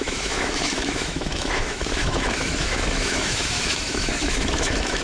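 YT Izzo trail bike ridden fast on a dirt trail: tyre noise and an irregular rattling clatter from the bike, over a low wind rumble on the microphone.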